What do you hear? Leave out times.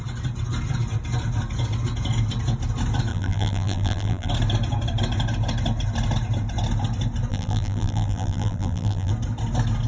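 Box Chevy's V8, fitted with headers and a freshly installed exhaust, idling steadily with a low, even exhaust note.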